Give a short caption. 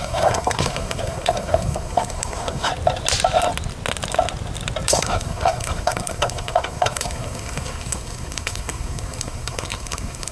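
Wood campfire crackling and popping throughout.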